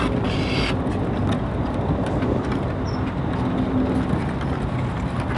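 Puppies scuffling on a wooden deck, their claws tapping in light clicks, with a brief crinkle of a plastic sheet about half a second in, over a steady low background rumble.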